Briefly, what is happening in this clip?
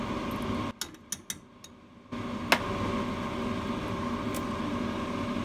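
Steady hum and whir of a kitchen appliance motor running.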